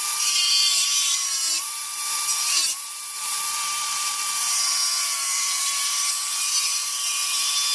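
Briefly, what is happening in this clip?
A handheld cordless power tool runs at high speed with a steady high whine while cutting a plastic bottle.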